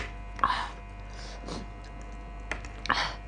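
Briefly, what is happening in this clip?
Eating sounds: a metal fork and spoon clinking and scraping on a plate, with short spells of slurping and chewing of noodles.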